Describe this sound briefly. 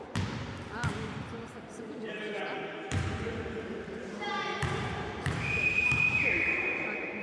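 A basketball bouncing on a sports-hall floor, a few separate thuds that echo in the hall, mixed with players' voices calling out.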